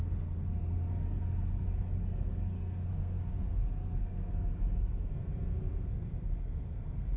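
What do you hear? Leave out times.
Steady low rumble of a car driving, heard from inside the moving car's cabin: engine and road noise.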